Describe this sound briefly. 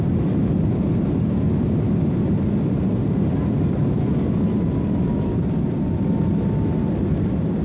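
Airliner cabin noise on the runway: a loud steady rumble of the aircraft's engines and rolling airframe.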